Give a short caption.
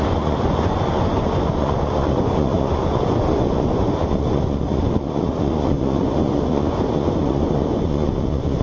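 Motorcycle at highway speed: a steady, loud rush of wind and road noise picked up by a helmet-mounted camera.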